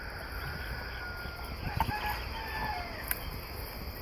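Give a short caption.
A golden retriever and a Labrador chewing on a wooden stick, giving scattered sharp cracks and clicks of teeth on wood.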